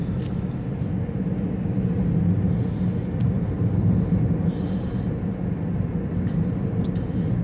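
A car's engine and tyre road noise while driving at steady speed, heard from inside the cabin as an even rumble with a low hum.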